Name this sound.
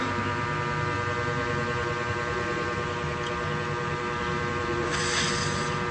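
breathing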